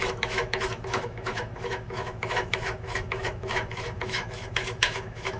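A threaded headset nut being spun off a fork's steerer tube by hand: a quick, uneven run of faint metallic clicks and scraping from the threads.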